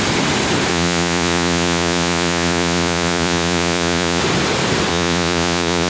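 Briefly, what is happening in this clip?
A rocky creek rushing through whitewater rapids: a steady, unbroken roar of tumbling water.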